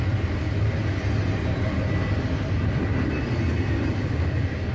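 Intermodal freight train's loaded container cars rolling past, a steady low rumble of steel wheels on rail.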